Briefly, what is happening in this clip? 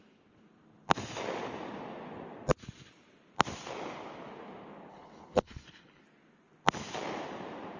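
Consumer aerial fireworks fired a few feet away.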